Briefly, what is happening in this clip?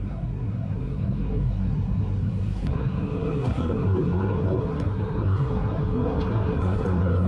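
Electric tram heard from inside: a low steady hum while it stands.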